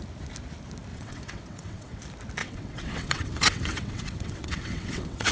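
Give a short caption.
Wood campfire crackling faintly.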